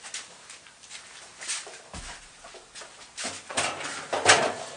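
A series of knocks and clunks as a Ryobi table saw is handled and set down onto its stand, with a low thump about two seconds in and the loudest clunk near the end.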